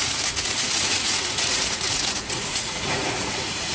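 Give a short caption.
Black Cat Citrus Fountain firework spraying sparks with a steady, rushing hiss and fine crackling. The hiss dips briefly before swelling again.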